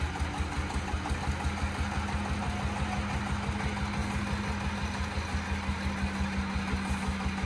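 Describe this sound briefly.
The single-cylinder 24 hp diesel engine of a công nông farm truck runs with an even, chugging pulse.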